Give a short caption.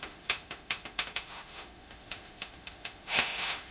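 Small steel saw-set gauge clicking and scraping against the teeth of a one-man crosscut saw blade as it is moved from tooth to tooth to check the set. Irregular light metal clicks.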